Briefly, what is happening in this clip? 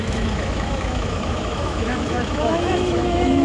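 Outdoor roadside ambience.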